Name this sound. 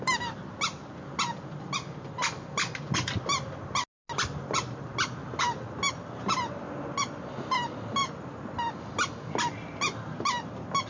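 squeaky shoes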